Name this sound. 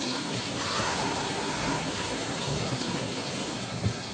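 wind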